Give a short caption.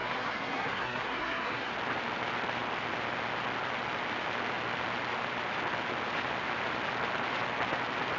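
Steady hiss and static from an AM radio receiver tuned to a distant station on 1490 AM, with no programme audible above the noise and a faint low hum underneath.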